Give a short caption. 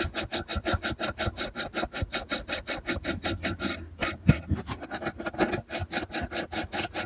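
Homemade bolt-and-socket puller being wound to draw the rubber out of a Lambretta engine-mount silent block bush.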